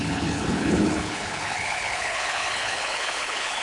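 A live rock band's final chord rings and dies away about a second in. It gives way to steady audience applause, heard on a hissy crowd recording.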